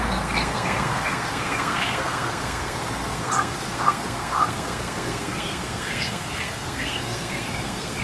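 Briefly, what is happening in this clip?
Small songbirds chirping: many short, high chirps scattered throughout, over a steady background hiss.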